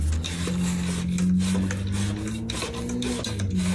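Metal sleeve of a soil injector being twisted on its threads against the plastic tank, giving faint rubbing and small clicks, over a low steady hum.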